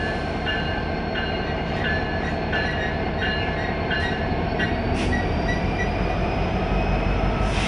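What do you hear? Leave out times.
Ferromex EMD SD70ACe diesel locomotive rolling slowly past with its engine running in a steady drone.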